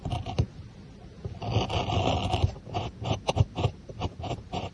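Steel graver cutting fine lines into a wood engraving block: faint, dry scratching. There are two longer scratchy strokes, one at the start and one from about one and a half to two and a half seconds in, then a quick run of short cuts, about five a second.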